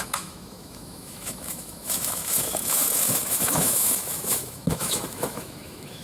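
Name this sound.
footsteps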